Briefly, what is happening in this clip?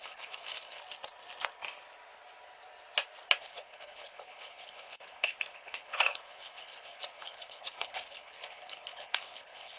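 A utensil scraping and clinking against a stainless steel mixing bowl as chopped vegetables are stirred into a thick, wet chili paste, with irregular clicks throughout.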